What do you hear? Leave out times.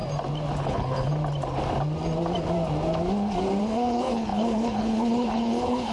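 BMW M3 engine in a TMC comp safari racer, heard from inside the car, revving up and down over and over through the gears under hard driving.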